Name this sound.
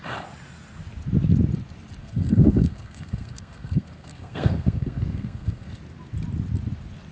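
horse hooves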